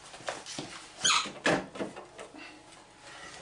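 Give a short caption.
An old steel railway paraffin lamp being handled and turned on a stainless steel draining board: irregular knocks, clanks and short scrapes of metal, a few of them sharp.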